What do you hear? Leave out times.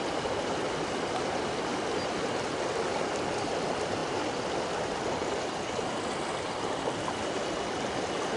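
Mountain stream water rushing over rocks, a steady, even rush.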